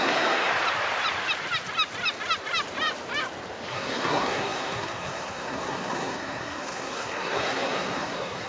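Surf washing on a pebble beach, a steady rush that swells and ebbs. From about one to three seconds in, a bird gives a rapid series of about ten short calls, roughly five a second.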